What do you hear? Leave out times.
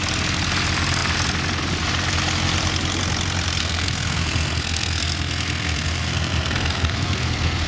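Propeller-driven piston engines of Van's RV homebuilt planes running steadily at low taxi power as the planes roll past one after another.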